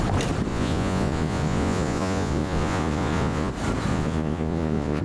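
Wind buffeting the microphone: a steady, dense rumbling noise, heaviest at the low end.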